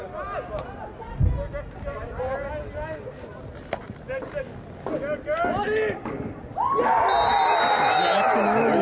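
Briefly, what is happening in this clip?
Spectators in the stands of a lacrosse game chattering.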